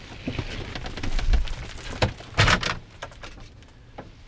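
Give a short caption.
Pop-top camper roof being raised by hand from inside: a scatter of clicks and knocks from the hinged front panel and its locking mechanism.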